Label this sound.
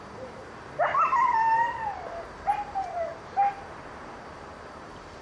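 dog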